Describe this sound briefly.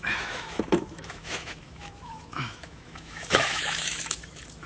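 Water splashing and sloshing as beetles are rinsed in a wicker basket over a basin.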